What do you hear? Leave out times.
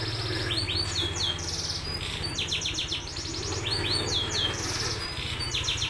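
Domestic canary singing: fast rolling trills of rapidly repeated high notes, alternating with swooping notes, phrase after phrase with short pauses between.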